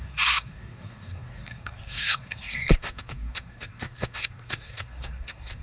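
Young long-tailed shrike giving a fast run of short, sharp, high-pitched chirps, about three or four a second, starting a little under three seconds in. A brief noise comes about half a second in.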